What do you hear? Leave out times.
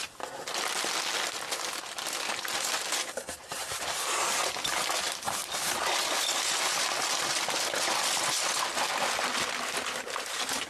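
Hands opening a taped cardboard box and handling its contents: cardboard flaps and plastic bags of building bricks crinkling and rustling, with the loose bricks clicking and rattling inside the bags as they are lifted out and spilled onto a table.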